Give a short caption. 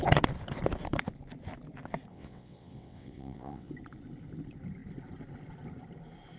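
Scuba diver breathing through a regulator underwater.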